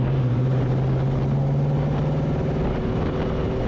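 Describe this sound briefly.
1980 Chevy K20's 350 small-block V8 running through Summit Racing headers and Borla Pro XS mufflers in a true dual exhaust, heard from under the truck.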